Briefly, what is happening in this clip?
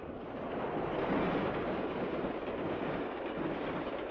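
Steam train rushing past at speed while scooping water from a track pan between the rails.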